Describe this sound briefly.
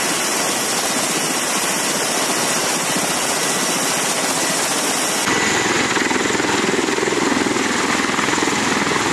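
MV-22B Osprey tiltrotor engines and rotors running: a loud, steady noise.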